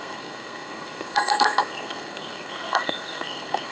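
A few sharp clicks from an air rifle scope's elevation turret being turned: a quick cluster of three or four about one and a half seconds in, then a single click near three seconds.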